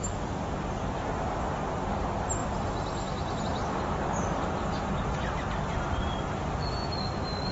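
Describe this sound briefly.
Outdoor backyard ambience.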